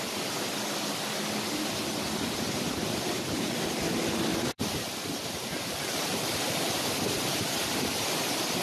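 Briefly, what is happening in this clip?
A waterfall sheeting down a rock face and splashing into a pool.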